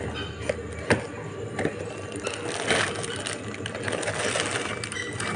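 Cardboard snack box being opened by hand and a strip of plastic-wrapped Malkist biscuit packets pulled out, rustling and crinkling, with a sharp click about a second in.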